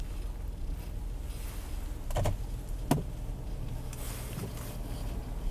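Steady low rumble of a car heard from inside its cabin as it creeps along in slow traffic, with windshield wipers swishing across the wet glass and two short knocks a little over halfway through.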